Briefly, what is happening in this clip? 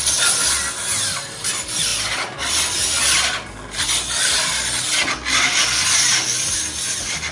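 Angle grinder with a diamond cutting wheel cutting through the aluminum skin of an enclosed trailer: a loud, harsh grinding hiss that drops away briefly several times.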